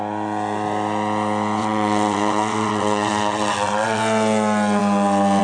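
37% scale Ultimate aerobatic biplane's engine and propeller running steadily in flight, growing louder as it comes in low. About three and a half seconds in its pitch rises a little, then slowly falls as it goes by.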